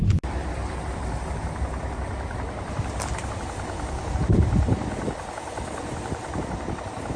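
Car cabin rumble from the engine and road that cuts off abruptly half a second in, giving way to steady outdoor background noise with a low rumble. A brief low sound stands out about four and a half seconds in.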